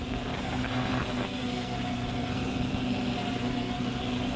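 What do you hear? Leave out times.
Multirotor drone's electric motors and propellers humming steadily, heard from the camera on board.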